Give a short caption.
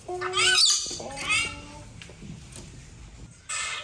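Rainbow lorikeet squawking.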